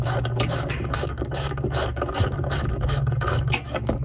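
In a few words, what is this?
ratchet wrench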